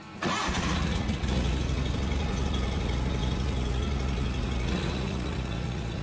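John Deere 318 garden tractor's Onan twin-cylinder engine catching about half a second in and then running steadily, still cold and needing to warm up; its low note shifts about five seconds in.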